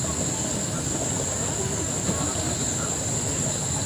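Steady, high-pitched drone of an insect chorus, unbroken, over a low background rumble.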